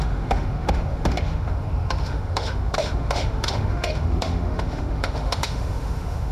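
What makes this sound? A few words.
knocking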